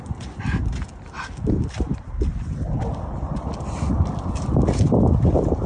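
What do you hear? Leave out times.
A person and a dog walking on asphalt: irregular footsteps and scuffs.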